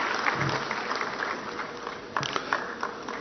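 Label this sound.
applause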